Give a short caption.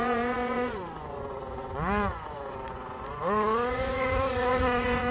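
Small two-stroke engine of a radio-controlled car running hard, its pitch rising and falling over and over as the throttle is opened and shut.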